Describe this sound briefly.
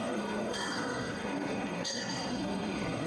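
Narrow-gauge steam train rolling slowly past behind a 1922 Vulcan 2-4-0 tank locomotive, its open passenger cars rumbling steadily over the rails. High-pitched wheel squeals come and go.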